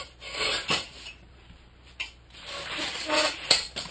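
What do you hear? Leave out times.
Steel frame and clamp brackets of a 36-inch Alaskan chainsaw mill clinking and clattering as they are fitted and clamped onto a chainsaw bar: irregular metal knocks and rattles, in clusters with short pauses between.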